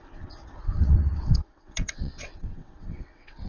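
Low wind rumble on the microphone of a moving bicycle, swelling strongly about a second in. A few short sharp clicks come halfway through.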